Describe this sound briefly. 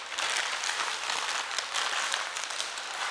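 Clear plastic wrapping crinkling and rustling as a folded tripod is pulled out of it, with a few sharper crackles.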